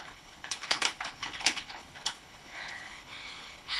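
Drinking from a drink can: a run of light, irregular clicks and taps, then a soft breathy rush of air from about two and a half seconds in.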